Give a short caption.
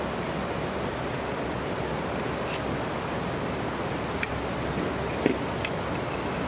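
Steady rushing background noise, with scattered light metallic clicks and taps as the parts of a camping gas stove are handled and its pot supports folded out.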